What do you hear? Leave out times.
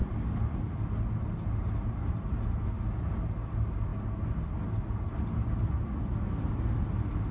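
Steady low drone of a semi truck's engine and road noise, heard from inside the cab while the truck is being driven.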